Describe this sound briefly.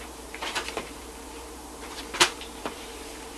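Soft handling noises of small objects being fingered and passed between hands: scattered light clicks and rustles.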